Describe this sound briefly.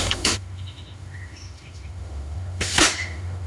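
APS APM50 CO2-powered, shell-ejecting bolt-action airsoft sniper rifle being fired and cycled.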